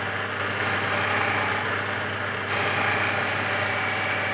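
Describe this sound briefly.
A few small knocks.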